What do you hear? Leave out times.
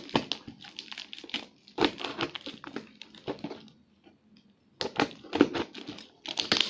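Plastic wrapping and clear packing tape on a parcel crinkling and tearing as it is pulled open by hand, in several bursts with short pauses between them.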